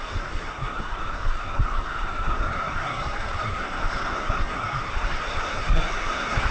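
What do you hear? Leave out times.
Wind and waves on the microphone at the shore: irregular low thumps and rumble over a steady hiss of surf.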